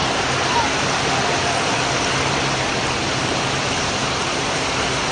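Ocean inlet's tidal current rushing out at full force on the ebb tide: a steady, even rush of water like a white-water river rapid.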